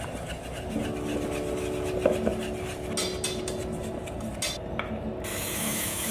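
Wire whisk scraping and clattering around a stainless steel bowl, stirring a dry, crumbly almond-flour mix, for about five seconds. Then an aerosol can of cooking oil spray hisses steadily for the last second and a half.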